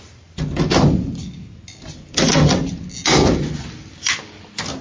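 Hollow knocks and bumps, about six in five seconds and irregularly spaced, each with a short ringing tail, from the wing and hinged control-surface panels of a DINGO ultralight being handled at the hinge during assembly.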